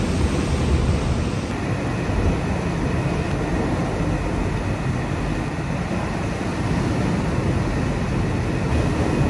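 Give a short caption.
Ocean surf breaking in a steady rush that swells and eases, with wind rumbling on the microphone.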